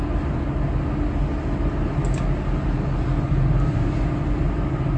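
Steady low mechanical hum of background machinery, with a faint single click about two seconds in.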